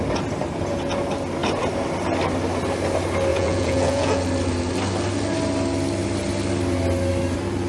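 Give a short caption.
Model excavator's electric motors running with a steady hum whose pitch steps up and down as the boom and bucket move, while the bucket digs into soil with scattered clicks and rattles of dirt and small stones.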